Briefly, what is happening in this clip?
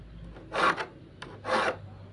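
Hand-held steel file rasping across the teeth of a hand saw, sharpening them.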